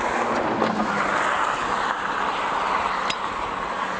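Steady rushing noise of wind and a vehicle running, with a faint low hum underneath and a single sharp click about three seconds in.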